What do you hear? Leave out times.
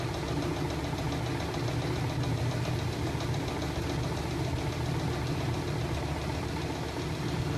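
Homemade magnet-coupled crankshaft and flywheel mechanism, driven by a small electric motor, running steadily with a fast, even mechanical clatter.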